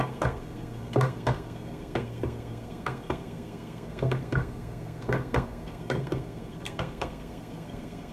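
Keys of an Open DSKY, a replica Apollo guidance computer keyboard, pressed one after another to enter a Verb–Noun command: a string of sharp clicks, mostly in close pairs, about seven keys in all, stopping about two thirds of the way through. A faint steady electrical hum sits underneath.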